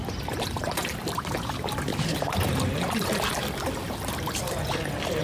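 Many koi crowding and thrashing at a pond's surface, with a constant patter of small splashes.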